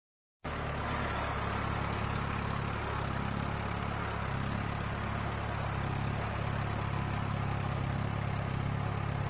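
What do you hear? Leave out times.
Four-wheel-drive Mahindra tractor's diesel engine running steadily as the tractor works loose dirt with a rear box blade.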